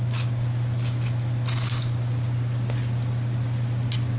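Steady low electrical hum with faint clicks and rustles of a small diecast model car being turned by hand on a floor, one sharper click about two seconds in.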